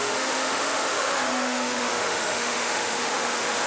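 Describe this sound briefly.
A mud-racing sedan's engine is run at high revs through a mud pit.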